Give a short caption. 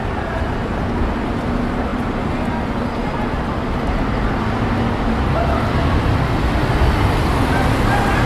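City street traffic.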